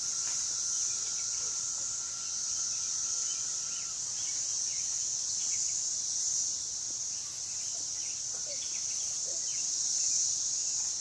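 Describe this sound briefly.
Steady, high-pitched drone of insects singing in the surrounding summer woods.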